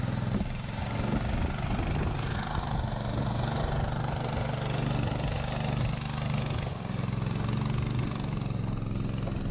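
Restored Murray go-kart's brand-new small engine running under way as the kart drives off across gravel, a steady engine drone.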